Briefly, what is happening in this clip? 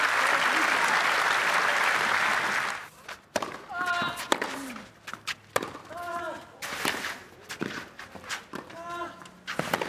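Tennis rallies on clay: racket strikes of the ball, several paired with a player's grunt. Two stretches of crowd cheering and applause stand out as the loudest parts.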